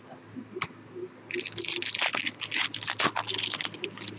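A trading-card pack wrapper being torn open and crinkled by hand. After a single click, a run of crackling rustles with sharp snaps starts about one and a half seconds in.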